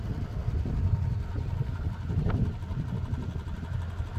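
Royal Enfield motorcycle's single-cylinder engine running as the bike rolls along slowly: a steady, low, rhythmic thump.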